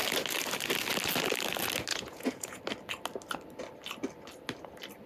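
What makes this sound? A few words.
chewing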